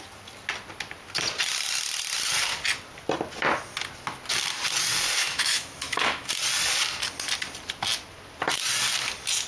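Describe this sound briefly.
Cordless power driver running in repeated short bursts as it backs out the case bolts of an MTD Vari-drive riding-mower transaxle, with small sharp clicks between the bursts.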